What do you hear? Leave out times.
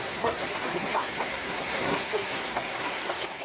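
Water trickling and gurgling, with many small bubbling blips over a steady wash.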